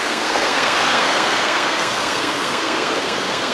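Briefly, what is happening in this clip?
Rushing noise of wind and water from a small motorboat running at speed across choppy water, with the wind buffeting the on-board camera microphone.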